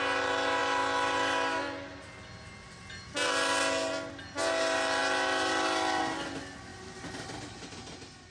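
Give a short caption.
Freight locomotive air horn, a five-chime horn labeled a Nathan Airchime K5HL, though the labels may be wrong. It sounds two crossing sequences, each a long blast, a short blast and a long blast.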